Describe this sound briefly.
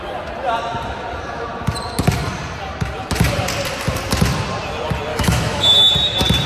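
Volleyball being bounced and hit in a large sports hall.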